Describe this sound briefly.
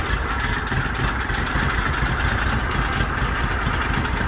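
DuroMax 713cc V-twin engine, run for the first time on its newly fitted Mikuni carburetor with no air filter, starts suddenly and runs.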